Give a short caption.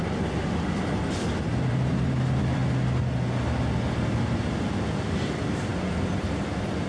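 Cummins M11E inline-six diesel engine of a 1998 Gillig Phantom transit bus, heard from inside the passenger cabin as the bus drives: a steady low drone.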